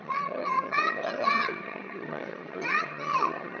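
A young child's high-pitched squeals: a quick run of short rise-and-fall notes in the first two seconds, then two more about three seconds in, over a steady background hubbub.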